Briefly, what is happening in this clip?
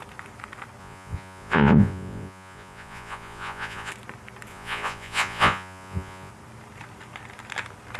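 Foil trading-card pack being worked open by hand: scattered crinkles, rustles and small clicks.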